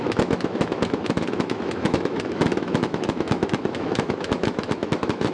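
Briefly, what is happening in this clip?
Dense, unbroken barrage of fireworks shots from 200-shot cake boxes firing off in rapid succession as a display opener, with no pause.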